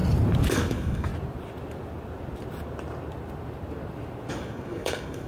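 Louisville Slugger XXL slow-pitch softball bat hitting soft mush balls: two sharp cracks about four seconds apart, the first the loudest.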